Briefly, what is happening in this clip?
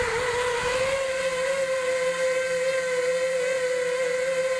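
FPV racing quadcopter's four 2205 2300KV brushless motors and propellers spinning up.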